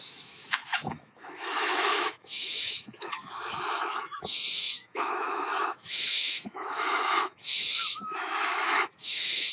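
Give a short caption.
A large elephant balloon being blown up by mouth.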